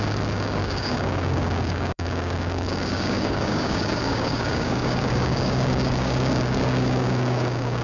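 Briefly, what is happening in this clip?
BMW R1150GS Adventure's boxer twin engine running as the motorcycle is ridden, its pitch stepping up and down with throttle and gear changes, over wind noise.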